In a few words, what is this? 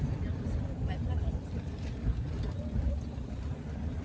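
vehicle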